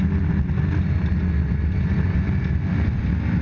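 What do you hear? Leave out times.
Toyota Corolla GT rally car's engine running hard on a stage, heard from inside the cockpit, its revs rising and falling through the gears over steady tyre and road noise.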